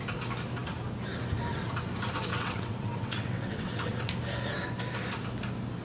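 Room tone: a steady low hum with scattered faint clicks and brief rustles.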